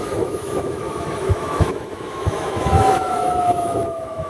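Queensland Rail electric multiple-unit train passing and pulling away: a steady rumble of wheels on rails, with several dull thumps as the wheels cross the track, and a high electric whine that falls slowly in pitch.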